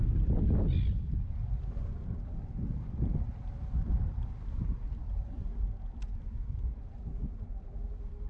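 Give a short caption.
Wind rumbling on the microphone of a camera moving along a road, mixed with the noise of wheels rolling over brick paving.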